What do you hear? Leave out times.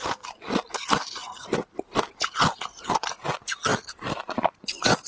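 A person biting and chewing a block of crunchy ice close to a clip-on microphone: a dense, continuous run of sharp crunches and crackles as the ice breaks between the teeth.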